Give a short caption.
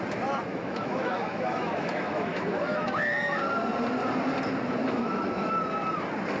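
Roller coaster train running on its track with a steady, heavy rumble, while the riders scream several times in long held cries.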